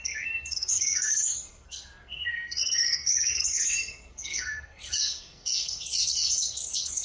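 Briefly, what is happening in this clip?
Several Brazilian wild songbirds singing over one another: a dense run of quick chirps and rapid trilled phrases, broken by brief pauses.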